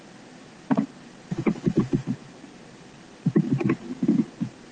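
Computer keyboard typing: a single keystroke, then two short runs of keystrokes as a command is typed and entered.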